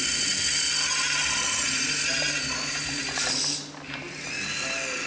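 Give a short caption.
Siku Control radio-controlled model tractor (Steyr CVT 6230 conversion) driving with a trailed disc harrow: the steady whine and rattle of its electric drive motor and gearbox.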